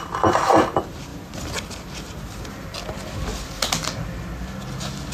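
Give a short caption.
Close handling noises: a disposable paper face mask rustling and crinkling as it is unhooked and unfolded, with scattered small clicks.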